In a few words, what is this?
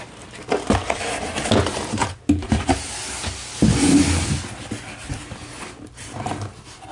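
cardboard box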